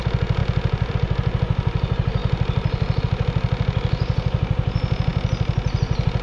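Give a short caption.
Motor scooter engine idling steadily close by, with faint bird chirps here and there.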